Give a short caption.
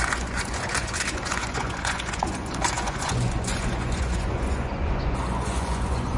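Plastic popsicle wrapper crinkling and rustling as it is torn and pulled open, a dense run of small crackles over a steady low background rumble.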